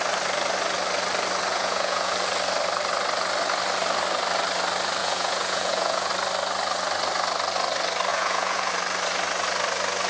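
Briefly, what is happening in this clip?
Planalto P 180 mobile wood chipper working, a steady engine hum under a dense, even noise as wood chips are chipped and conveyed into a truck trailer.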